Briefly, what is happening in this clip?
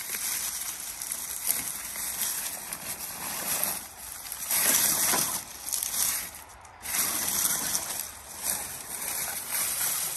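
Irregular rustling and crunching of thick grass and brush as a 1:10 scale RC crawler pushes its way through it.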